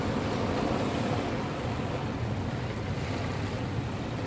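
Sea waves washing and breaking over shoreline rocks: a steady rushing surf noise.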